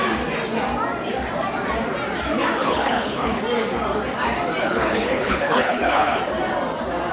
Sound effects > Human sounds and actions
Family Restaurant/Bar/Grill - Chatter/Ambience
Kids and adults socializing and chatting in a busy local pizza shop.
ambiance, ambience, ambient, bar, chatter, children, crowd, field-recording, people, restaurant, talking, tavern, voices